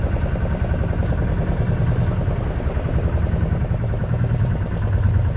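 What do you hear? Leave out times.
Fishing boat's engine running steadily, a dense low pulsing drone that holds an even level throughout.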